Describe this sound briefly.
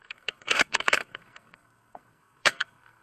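Airsoft guns firing.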